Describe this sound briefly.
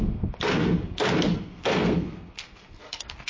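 Walther PDP pistol firing through a practical-shooting stage: quick strings of shots in clusters, with short pauses between them, each shot ringing off the surrounding concrete walls.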